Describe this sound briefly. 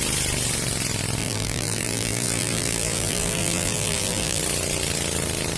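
Boat engine running steadily, its pitch drifting gently up and down, over a constant hiss.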